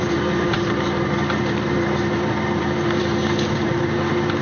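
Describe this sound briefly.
Airbus A321 cabin noise while taxiing, heard from a seat over the wing: the jet engines running at low power with a steady hum and a low tone that slowly rises in pitch.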